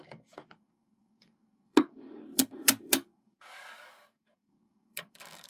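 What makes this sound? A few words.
magnetic balls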